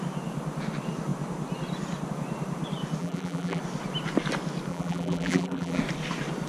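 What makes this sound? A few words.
reeds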